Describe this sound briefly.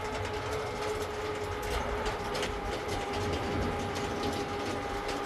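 Vehicle cabin noise while driving: a low engine and road rumble with a steady whine held at one pitch, and frequent short rattling clicks from the body shaking over a rough road.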